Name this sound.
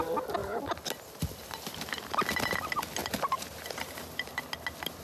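chicken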